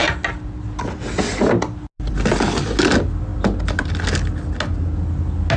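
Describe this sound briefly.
Small metal and plastic keychain pieces clinking, rattling and clicking as they are picked out of a tray and set down on a desk: a string of separate sharp knocks and jingles, broken by five brief silent dropouts.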